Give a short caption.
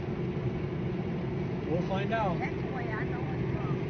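Steady engine and tyre noise inside the cabin of a car at road speed.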